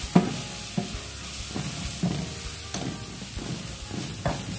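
Metal ladle stirring a sizzling curry spice base in a stainless steel pot, knocking and scraping against the pot at irregular intervals over a steady sizzle, with the loudest knock just after the start.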